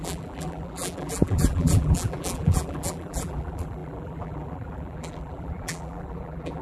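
Hand ratchet clicking in quick strokes, about five a second for a couple of seconds, then a few single clicks, as the Torx screws at the door latch that hold the door lock actuator are turned out.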